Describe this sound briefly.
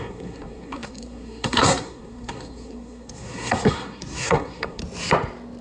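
Knife chopping zucchini on a cutting board.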